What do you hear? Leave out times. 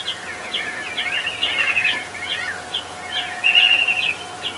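Wild birds calling and singing throughout.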